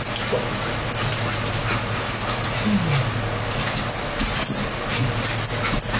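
Close-up chewing and lip-smacking of people eating sausage-and-bagel sandwiches: scattered small wet mouth clicks over a steady low hum, with one short low falling hum about two and a half seconds in.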